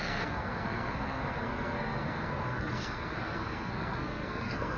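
Steady low rumble of road traffic. At the start a drink is being poured from a paper cup into a plastic bottle, and the pouring stops about half a second in.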